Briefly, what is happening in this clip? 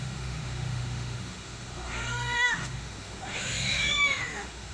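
Persian kitten meowing insistently to be fed: six long, drawn-out meows with short gaps between them, the last two shorter.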